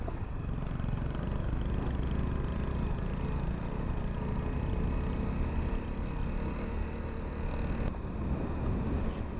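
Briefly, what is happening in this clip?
Motorcycle engine running at a steady cruising speed on a dirt track, with heavy wind noise on the microphone.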